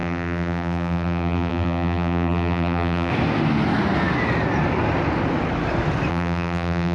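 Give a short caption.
Small motorcycle engine running steadily at riding speed, with road noise.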